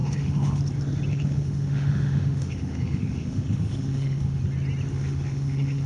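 Mallard ducklings peeping in short, scattered calls, with a few lower calls from the mallard hen, over a steady low hum.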